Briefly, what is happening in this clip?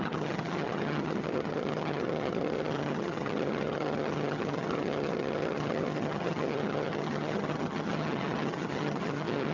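Steffes-Ollig professional aerial fireworks display: a dense, continuous barrage of overlapping shell bursts and crackle.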